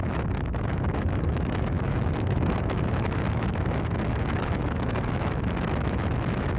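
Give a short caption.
Wind buffeting the microphone.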